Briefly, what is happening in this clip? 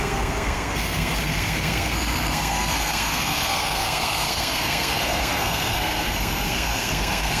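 Road traffic: city buses and cars passing on a multi-lane road, with diesel bus engines and tyre noise.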